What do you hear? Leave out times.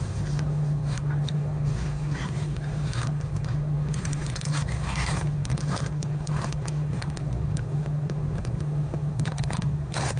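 Paper craft pieces being handled.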